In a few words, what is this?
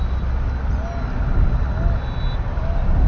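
ambience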